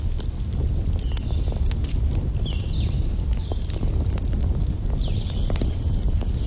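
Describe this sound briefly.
Wood fire in a fireplace crackling over a low, steady rumble, with scattered sharp pops.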